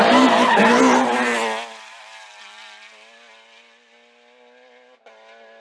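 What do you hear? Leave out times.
Peugeot 307 F2000 rally car's engine.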